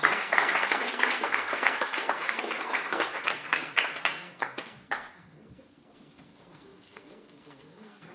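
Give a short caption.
A small audience clapping in a living room after a string quartet finishes a piece.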